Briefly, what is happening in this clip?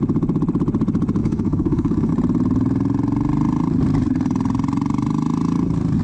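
Motorcycle engine revving hard, its pitch climbing.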